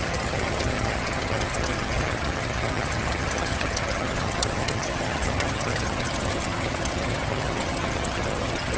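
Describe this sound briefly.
Steady rain falling, with many separate drop hits over an even wash of rain noise and a low rumble underneath.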